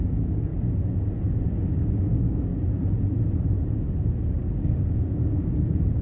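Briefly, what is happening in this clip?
Steady low rumble of a road vehicle driving, engine and road noise.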